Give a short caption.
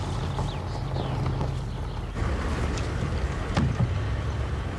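A military vehicle's engine droning steadily with road rumble, with a few knocks.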